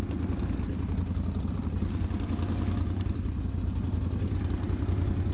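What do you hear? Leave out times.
ATV engine running under riding load, its pitch rising and falling several times as the throttle is worked.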